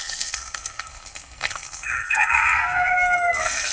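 Fish-roe pakora batter sizzling in hot oil in a wok, and about two seconds in a rooster crows once, a call lasting under two seconds that is the loudest sound here.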